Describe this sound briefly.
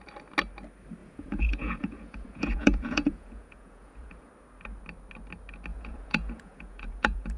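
Irregular clicks, taps and knocks from handling a 2009 Yamaha FZ1N's switches and controls as it fails to start. The engine does not run.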